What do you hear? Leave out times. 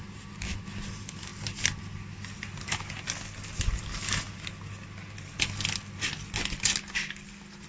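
Fabric of a pop-up cat play house rustling and crinkling in irregular bursts as a kitten scrambles and paws around inside it.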